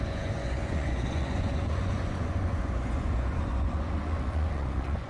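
Road traffic going by: cars and a motor scooter passing, a steady rumble.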